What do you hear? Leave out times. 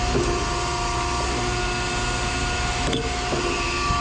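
A motor runs with a steady hum of several held tones, with a few sharp knocks scattered through.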